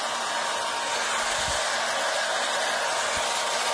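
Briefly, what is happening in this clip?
Small electric blower with a narrow nozzle running steadily, blowing air across wet alcohol ink: a constant rushing hiss over a faint hum.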